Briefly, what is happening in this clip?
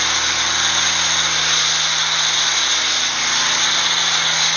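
Pressure washer running with a foam cannon spraying a steady hiss of soap foam, the machine's hum underneath.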